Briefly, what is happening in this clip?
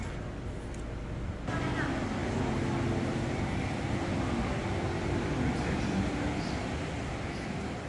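A Bangkok BTS Skytrain pulling into a platform.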